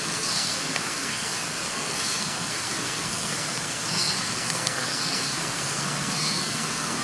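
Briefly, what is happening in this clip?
Outdoor ambience.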